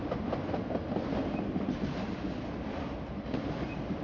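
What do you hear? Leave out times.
Freight train of autorack cars rolling past close by: a steady rumble of steel wheels on rail, with repeated clacks as the wheels cross the rail joints.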